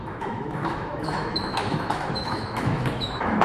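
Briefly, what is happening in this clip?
Table tennis rally: the ball repeatedly clicking off the bats and pinging on the table, each bounce giving a short ringing tick in the hall.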